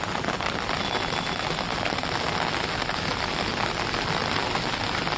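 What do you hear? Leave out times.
Heavy rain falling steadily: an even hiss made of many fine drop hits.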